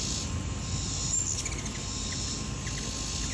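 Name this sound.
insects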